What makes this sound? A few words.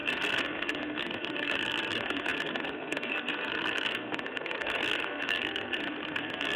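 welding arc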